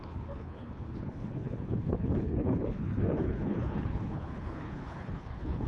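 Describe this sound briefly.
Background voices and street noise.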